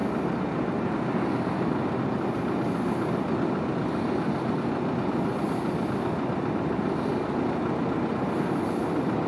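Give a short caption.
Steady drone of a RO-RO ship's engines as the ship gets under way.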